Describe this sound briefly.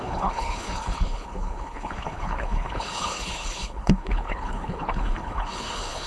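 Scuba diver breathing through a regulator underwater.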